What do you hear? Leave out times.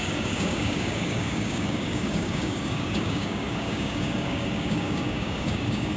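A train running past on the track, with a steady rumble of wheels on rail and a few faint clicks.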